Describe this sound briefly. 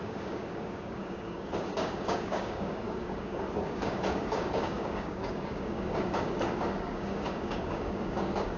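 New York City subway train in motion.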